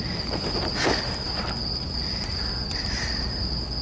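Crickets trilling on one steady high note, with a single sharp knock about a second in.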